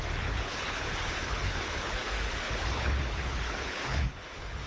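Wind buffeting the microphone over a steady rush of surf on the beach.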